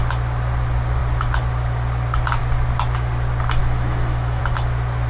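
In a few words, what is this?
computer mouse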